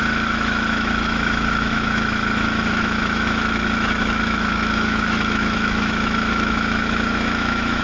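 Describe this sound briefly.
Allis-Chalmers HB-112 garden tractor engine running steadily while the tractor drives a front-mounted Sweepster rotary broom through snow, with a steady high whine above the engine note.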